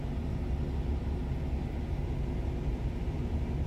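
Semi truck's diesel engine idling, heard from inside the cab as a steady low rumble.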